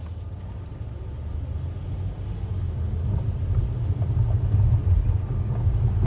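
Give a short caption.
Low road and engine rumble heard inside a car's cabin, growing steadily louder as the car pulls away on a green light and picks up speed.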